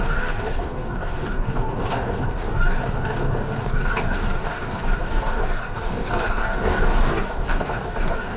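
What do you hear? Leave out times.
City bus engine heard from inside the cabin, running as the bus drives along, its pitch rising and falling with the driving. Road noise and light interior rattles run with it, growing louder over the stretch.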